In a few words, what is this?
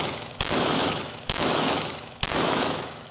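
pistol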